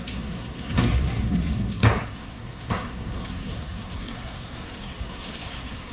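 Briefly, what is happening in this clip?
Steady rain falling on an outdoor concrete basketball court.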